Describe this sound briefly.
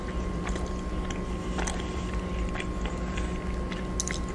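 Close-miked chewing of soft lobster ravioli in lemon butter sauce, with wet mouth sounds and scattered sharp clicks, over a steady low hum.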